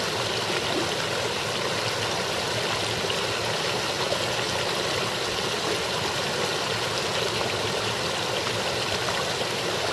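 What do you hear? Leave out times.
Shallow, partly iced-over brook babbling and splashing over rocks, a steady, even rush of water.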